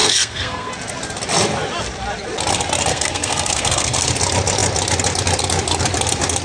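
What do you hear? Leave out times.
Chevy Cobalt drag car's V8 idling with a loose, lumpy rumble.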